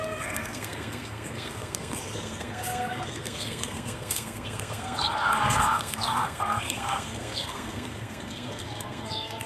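Chickens calling faintly: a drawn-out falling call at the start and again near the end, and a louder run of short repeated calls about five seconds in.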